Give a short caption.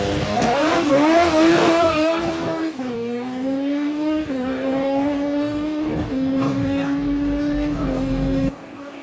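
Race-tuned sports-prototype engines at full throttle on a hill climb: the pitch climbs through each gear and drops sharply on the shifts. One car passes close by with a quick falling pitch.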